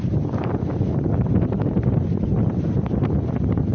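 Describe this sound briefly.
Wind buffeting the microphone steadily, over the noise of rough sea surf breaking on the beach.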